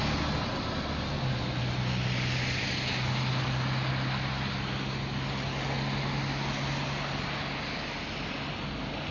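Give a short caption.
Street traffic in the rain: a steady hiss of rain and wet road, with a vehicle engine revving up and easing off several times, its pitch rising and dropping like gear changes.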